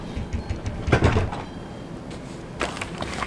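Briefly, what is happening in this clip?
Handling noise on a wooden workbench: scattered light clicks and knocks as small items and a rubber mat are moved and set down.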